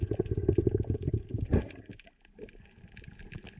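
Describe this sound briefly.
Underwater sound picked up through an action camera's waterproof housing.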